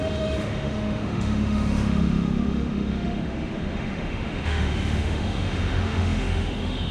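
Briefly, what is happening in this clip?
Motor vehicle engines and road traffic, a steady low hum that swells and fades several times as vehicles pass.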